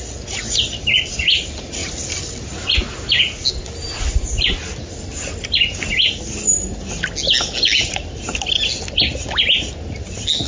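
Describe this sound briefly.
Small birds chirping.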